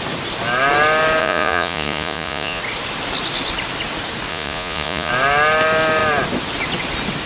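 Steady rain with a cow mooing twice, each moo a bit over a second long, about four seconds apart.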